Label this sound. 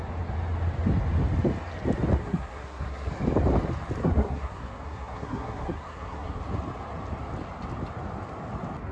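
bus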